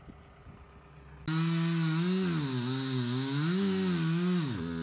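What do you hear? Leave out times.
Two-stroke gas chainsaw felling a large pine.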